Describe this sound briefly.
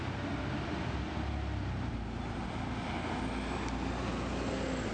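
Neoplan AN460 articulated city bus with a Detroit Diesel Series 50 engine and Allison B500R transmission driving past, its diesel drone swelling and a whine rising in pitch as it pulls away.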